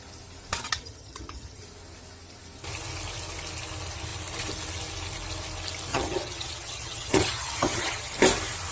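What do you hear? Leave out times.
Chicken feet and gizzards sizzling as they fry in a wok.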